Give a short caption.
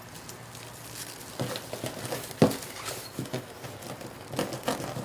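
Stiff polyester-polypropylene fabric mesh rustling and crinkling as hands unroll it and pinch it into ruffles, with scattered light clicks and taps.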